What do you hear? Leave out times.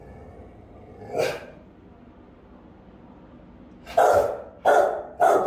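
Adult Rottweiler barking loudly in short, spaced barks.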